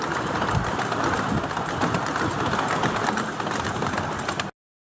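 Carriages of a 7¼-inch gauge miniature railway train running along the track, a steady rattle and clatter of wheels and coaches heard from on board the rear carriage. The sound cuts off abruptly near the end.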